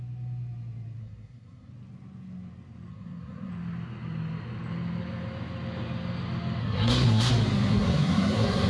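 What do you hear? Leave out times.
The Jeep Grand Cherokee's supercharged 4.0-litre engine running, rising steadily.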